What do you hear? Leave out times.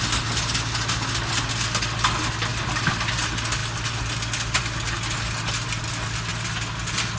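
Tractor engine running steadily under load while it drives a TSR 210 stone burier, with a dense, irregular clatter of stones and clods hitting the machine's rotor and metal frame. The sound slowly fades as the tractor moves away.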